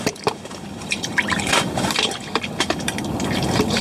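Water splashing and dripping at a hole in the ice as a walleye is lifted out, with scattered sharp irregular clicks and taps.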